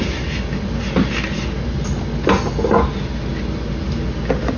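Soft handling sounds from a plastic bowl and a stainless steel stand-mixer bowl being handled: a few light knocks, the two clearest about two and a half and three seconds in, with fainter ones near the start and end.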